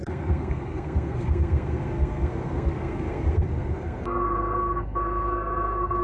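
Low, uneven rumbling roar following a Pantsir-S1 surface-to-air missile launch, heard from inside a nearby vehicle's cab. About three and a half seconds in it cuts abruptly to a steady electrical hum with a high steady whine.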